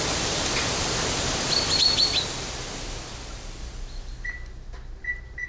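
Eggs frying in a pan, a steady sizzling hiss that fades out about three seconds in. A quick cluster of high chirps comes about two seconds in, and a few short high squeaks follow in the second half.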